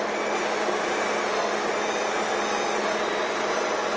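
Hobart Handler 175 MIG welder switched on with the gun trigger held: a steady machine whir with a low, constant hum. The wire-feed motor's voltage is sagging, which the owner puts down to a fault on the control board.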